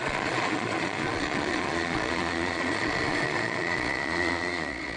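Electric countertop blender running steadily, its blades pureeing pandan leaves in coconut milk, with a high motor whine over the churning of the liquid.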